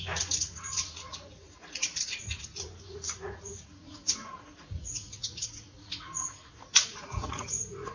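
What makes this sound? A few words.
rooster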